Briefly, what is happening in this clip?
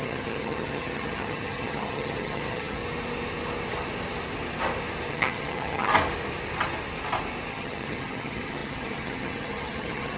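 Diesel engines of heavy construction equipment running steadily, with a few sharp metal clanks.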